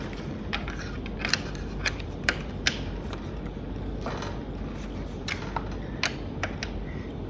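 Allen key turning a bolt on a bicycle's adjustable handlebar stem, tightening the side bolt: about a dozen small, sharp metallic clicks and ticks at irregular intervals as the key is seated and turned.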